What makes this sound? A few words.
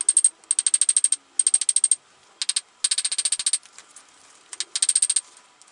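hammer on anvil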